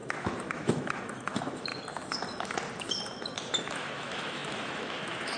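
Table tennis rally: the ball clicking sharply off bats and table again and again, with short high squeaks of shoes on the sports-hall floor.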